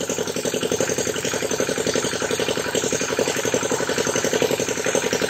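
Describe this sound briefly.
A small engine idling, with a steady rapid putter.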